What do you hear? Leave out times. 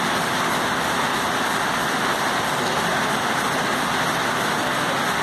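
Steady, even background noise, level and unbroken, without clear voices, knocks or a beat.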